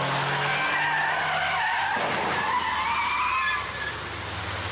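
Car engines running past on a wet racetrack, then tyres squealing in a wavering high pitch for about three seconds as a silver convertible skids out of control on the wet surface. The squeal stops near the end.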